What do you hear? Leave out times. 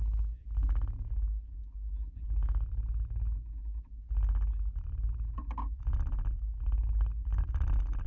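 A man talking in short phrases over a heavy, steady low rumble of wind on the microphone.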